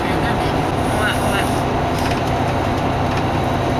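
Steady low drone of a coach bus running, heard from inside the passenger cabin, with a few faint short voice sounds over it.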